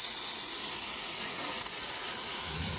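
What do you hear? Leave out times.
Arc welding torches of an automatic seam welding machine welding steel rods, a loud steady hissing crackle.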